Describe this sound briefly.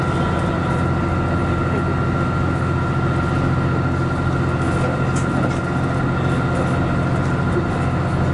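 Series 85 diesel railcar running at speed, heard from inside the front car: a steady low diesel drone mixed with rail noise.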